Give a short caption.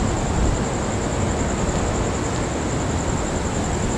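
Steady rush of wind from a thunderstorm's gusty outflow.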